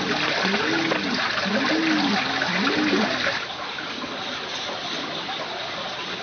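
Steady rush of running water, with a low call that rises and falls, repeated about once a second through the first half. A little past halfway the rush drops slightly and faint crisp clicks come in.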